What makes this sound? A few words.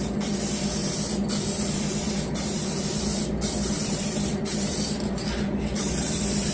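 spray can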